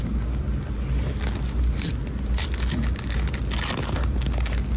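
Foil wrapper of a Pokémon card mini pack crinkling as it is handled and torn open: a run of sharp, irregular crackles starting about a second in, loudest around the middle and again shortly before the end.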